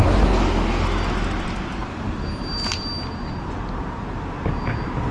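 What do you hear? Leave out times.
Wind rushing past the microphone and tyre-on-road noise from an e-bike ridden along a street, with traffic passing.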